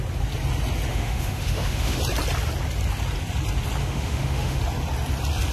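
Steady wind rumble on the microphone, over an even hiss of surf on a pebble beach.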